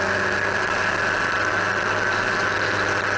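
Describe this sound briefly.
Motorcycle engine running steadily under way, heard close up from the bike itself over road and wind noise. Its pitch drifts slowly up and down with the throttle.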